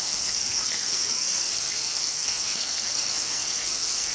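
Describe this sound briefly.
A steady, high-pitched chorus of insects over the faint trickle of a small spring-fed stream.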